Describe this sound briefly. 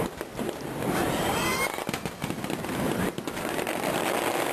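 Aerial fireworks display: shells bursting one after another in a rapid, continuous run of bangs and crackles.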